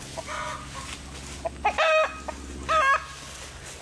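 Chickens calling: fainter clucks, then two loud, short calls about one and a half and two and a half seconds in. The calling comes from a hen that is about to lay an egg.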